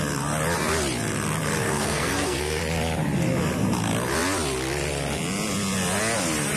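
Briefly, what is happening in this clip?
Several motocross dirt bike engines revving hard as they race past on the dirt track. Their pitch rises and falls over and over as the riders throttle up and back off.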